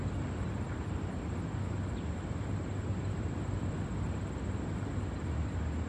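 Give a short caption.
Boeing 747-400 jet passing high overhead: a steady, distant low rumble. Over it runs a steady high insect trill, with a few short high chirps now and then.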